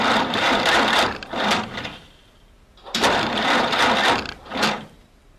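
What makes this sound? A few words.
engine starter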